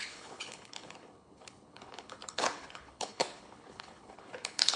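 Small plastic toy packaging being handled and opened by hand: scattered clicks and crinkling, getting denser and louder near the end.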